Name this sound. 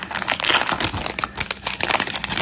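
foil wrapper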